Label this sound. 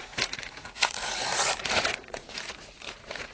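plastic bag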